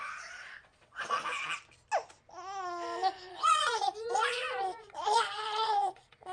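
A baby laughing hard in repeated bursts. The first couple of seconds are breathy, and then come high-pitched, gleeful laughs.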